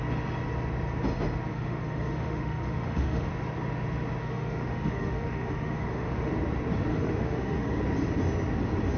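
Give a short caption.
Tosa Kuroshio Railway 8000 series diesel railcar running along the line, heard from inside the car.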